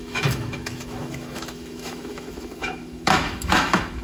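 Metal baking pan clanking as it is taken out of the oven and set down on the stovetop, with a few light knocks and then two loud clanks about three seconds in, over a steady hum.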